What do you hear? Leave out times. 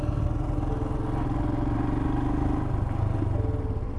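Motorcycle engine running steadily at low speed while the bike rides over a rough brick road, with some clatter from the bike.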